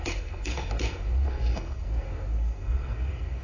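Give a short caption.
Airsoft pistol shots, about five sharp cracks.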